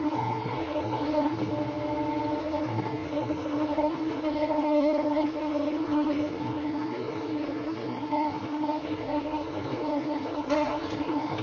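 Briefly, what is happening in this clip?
Diosna S120 Plus paddle mixer running empty.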